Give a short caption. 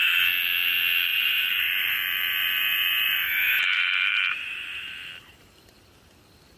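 Tree frog calling.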